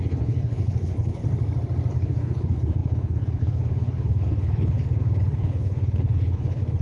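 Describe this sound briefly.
Motorcycle running steadily at low speed through town traffic, heard from the rider's seat as a continuous low rumble, with other motorcycles and cars around it.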